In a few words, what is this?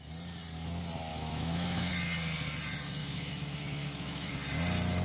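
engine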